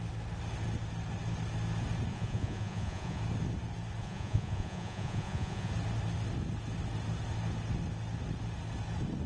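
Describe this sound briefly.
Massey Ferguson 135 tractor engine running steadily while the front loader is raised.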